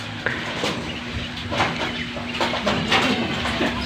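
Domestic pigeons cooing faintly over a steady low hum.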